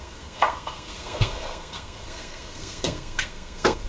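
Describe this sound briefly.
A few faint, sharp taps and clicks, spaced irregularly, over a quiet room background.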